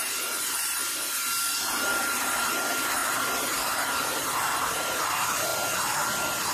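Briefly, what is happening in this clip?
Halostar cordless stick vacuum in handheld mode running with a steady motor whine, its brush attachment pushed back and forth over stair carpet.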